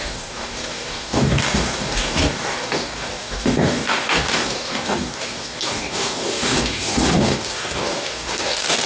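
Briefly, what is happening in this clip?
Long cardboard shipping boxes of truck side steps being shifted and opened: scattered thumps, scrapes and rustles.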